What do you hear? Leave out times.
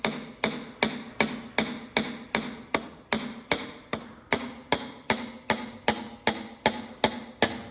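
A hammer tapping a piston down into the cylinder bore of a Massey Ferguson 165 tractor engine through a ring compressor.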